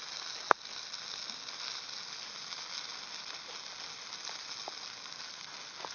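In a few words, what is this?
frying food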